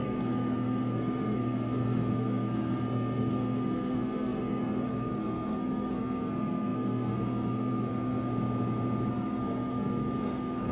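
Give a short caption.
Steady hum and hiss with a few constant tones, like a fan or motor running, unchanging throughout.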